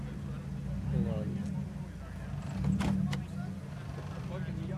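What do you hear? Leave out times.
A car engine idling steadily, with crowd voices over it and a few sharp knocks.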